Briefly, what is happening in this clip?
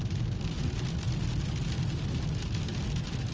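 Heavy rain hitting a car's windshield and roof in many small ticks, heard from inside the moving car, over a steady low rumble of the car rolling on the wet road.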